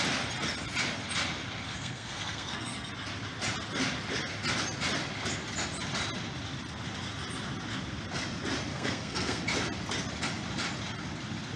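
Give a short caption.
Freight train of covered sliding-wall wagons rolling past close by, the wheels clattering over the rail joints in a continuous run of clicks and knocks.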